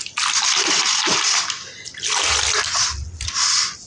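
Lasoda fruits being rubbed and stirred by hand in water in a stainless steel bowl, the water sloshing and splashing in several irregular bursts that fade out near the end. The boiled fruits are being washed clean.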